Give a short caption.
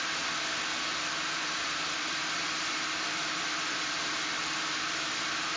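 Sawmill machinery running steadily: a constant, unchanging mechanical drone with a hum and a strong hiss.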